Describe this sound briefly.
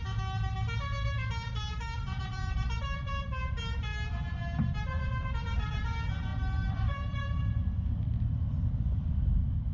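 A truck's horn sounding a long run of changing notes like a tune.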